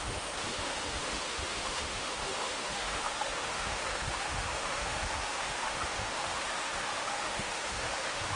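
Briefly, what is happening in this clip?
Steady rushing noise like running water.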